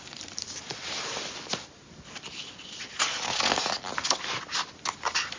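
A hardcover picture book being opened and its pages turned by hand: soft paper rustling with a few light clicks, loudest about three seconds in.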